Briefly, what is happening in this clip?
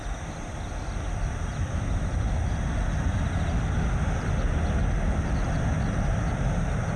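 Jet engine rumble of a Boeing 767-300ER climbing out at takeoff thrust on its two General Electric CF6-80C2 turbofans.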